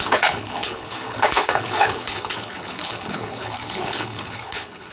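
Two Beyblade Burst spinning tops, Ace Dragon and a Wonder Valkyrie combo, whirring around a plastic stadium bowl. They clash with sharp clicks, most often in the first couple of seconds, then a few times more near the end.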